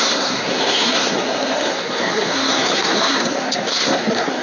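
Electric RC rock crawler (Axial XR10) creeping over rocks: a faint high motor whine that stops near the end, over a steady rushing background. A few sharp knocks follow, the loudest about four seconds in, as the crawler bumps against the stones.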